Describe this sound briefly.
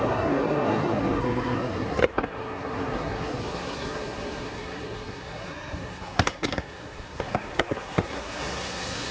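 Professional fireworks display: aerial shells bursting over a dense, rolling rumble.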